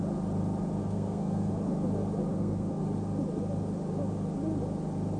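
Steady low mechanical hum that pulses about twice a second.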